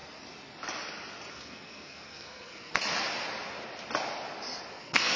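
Honor guard soldier's boots stamping on a stone floor in a slow ceremonial march: four sharp, widely spaced clacks, each ringing on in the echo of the large hall, the last the loudest.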